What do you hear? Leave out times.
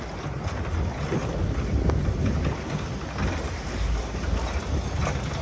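Ford 4x4 driving slowly along a rough dirt track: the engine runs low under a steady rumble of tyres and body over the uneven ground, swelling and easing as the surface changes.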